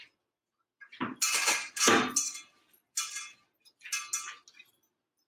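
A metal mixing bowl knocking and scraping on the counter while dough is kneaded in it, in three bouts of clattering with a slight ring. The first, about half a second in, is the longest and loudest.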